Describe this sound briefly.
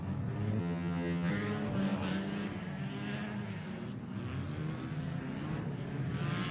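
Several 1500cc banger racing cars' engines revving hard and going past, overlapping, their pitch rising and falling as they accelerate and lift off.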